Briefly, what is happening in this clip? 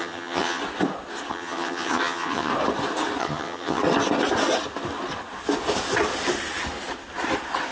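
Kittens pawing and clawing at the pages of a paperback book: faint, irregular paper scratching and rustling.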